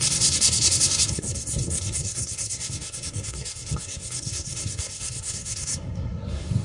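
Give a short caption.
Sandpaper rubbed by hand in quick back-and-forth strokes over the steel of an axe blade cut from an old saw blade.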